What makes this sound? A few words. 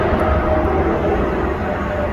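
bird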